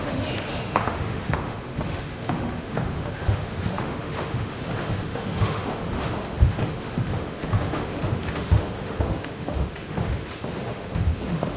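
Footsteps of a group of people walking up to the front: many irregular thuds, the loudest about six and a half seconds in, over a low murmur of voices in the room.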